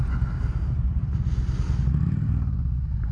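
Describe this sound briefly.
Harley-Davidson Electra Glide's V-twin engine running steadily at low revs while the bike is rolled into a parking spot.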